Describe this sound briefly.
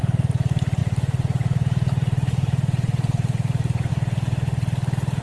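Small engine running steadily at low revs, a rapid, even throb.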